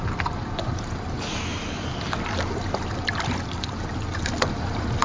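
A small fishing boat's motor idling with a steady low hum, while water splashes and knocks around the hull and a diver in the water, with a brief rush of splashing about one and a half seconds in.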